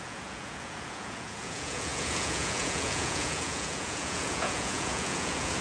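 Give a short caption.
Heavy rain pouring down.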